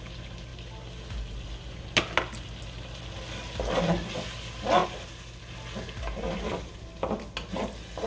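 Wooden spoon stirring a thick mix of ground beef, diced tomatoes and ranch dressing in a large pot, giving wet scraping squelches in uneven strokes. Two sharp knocks come about two seconds in, before the stirring starts.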